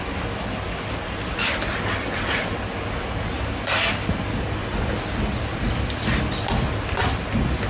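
Wire whisk working soaked bread through a wet custard mixture in a plastic bowl: faint wet squishing, with a sharp click of the whisk against the bowl about halfway through and two more near the end.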